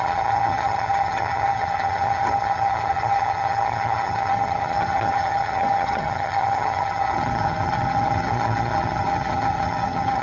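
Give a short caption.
Milling machine spindle running steadily at about 300 rpm in its low range on direct gears, with a steady gear whine.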